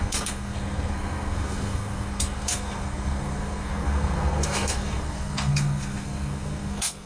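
Small steel engine parts clinking and tapping as they are handled and fitted on a bare engine block, with about half a dozen sharp clicks spread through, over a steady low hum.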